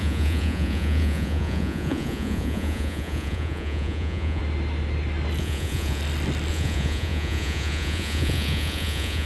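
Ship's engine running with a steady low drone.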